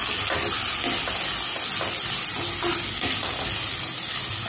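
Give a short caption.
Onions, tomatoes and spice powders sizzling in oil in a kadai.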